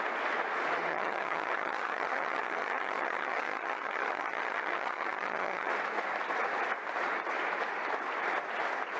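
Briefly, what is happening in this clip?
Steady, unbroken applause from a roomful of people clapping: a standing ovation.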